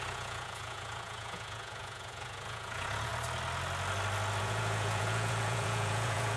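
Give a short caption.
Farm tractor's diesel engine running as the tractor moves off with a load on its loader. The revs rise and fall.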